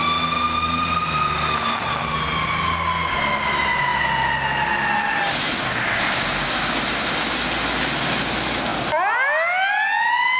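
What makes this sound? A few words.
siren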